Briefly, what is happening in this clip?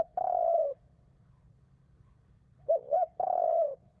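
Spotted dove cooing.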